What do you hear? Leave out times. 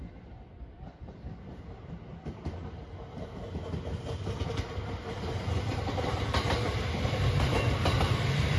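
JR Marine Liner rapid electric multiple unit approaching and passing close by, building up steadily.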